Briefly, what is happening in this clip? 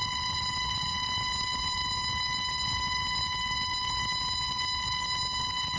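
Small Tesla coil arcing onto a plastic toy car, its sparks making a steady, high-pitched buzz.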